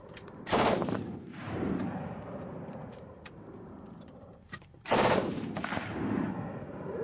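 MG42 machine gun in 8mm Mauser firing two short full-auto bursts about four seconds apart, each trailing off in a rolling echo.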